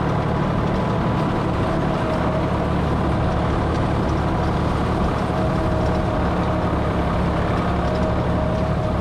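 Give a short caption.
Ford 4610 tractor engine running steadily while pulling a hay rake.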